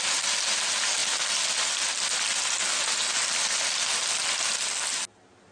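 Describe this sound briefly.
Karaage chicken pieces deep-frying in hot oil.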